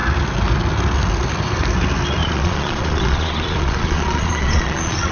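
Wind buffeting the microphone and bicycle tyres rumbling on a paved path during a bike ride, a steady low noise. A few faint bird chirps come through above it.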